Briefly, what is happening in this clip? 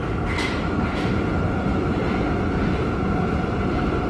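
Modernized Sofia metro train running between stations, heard from inside the car.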